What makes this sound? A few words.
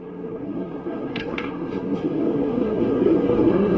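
hammer on anvil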